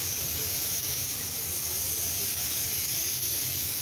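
Steady low mechanical hum under a constant hiss, with faint voices in the background.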